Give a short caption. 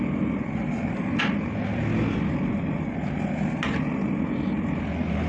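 Blowtorch flame burning with a steady rush while a radiator is soldered.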